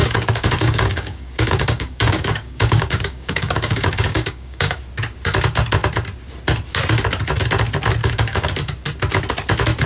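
Fast typing on a low-profile computer keyboard, in quick runs of keystrokes broken by short pauses.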